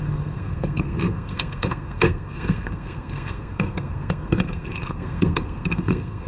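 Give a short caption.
Hammer striking a steel punch to drive a rusted pin out of a chain hoist's hook block held in a vise.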